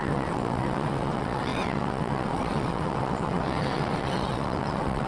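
Steady, low outdoor background hiss with a faint bird call about one and a half seconds in.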